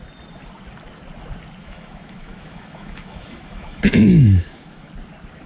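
A man clears his throat once about four seconds in, a short grunt falling in pitch, over the faint steady trickle of a creek.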